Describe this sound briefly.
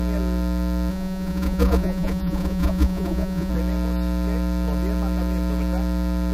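Steady electrical mains hum in the audio feed, a low buzz with a stack of overtones.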